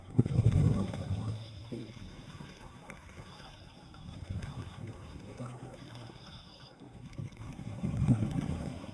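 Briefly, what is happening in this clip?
Scuba diver's exhaled breath bubbling out of the regulator underwater.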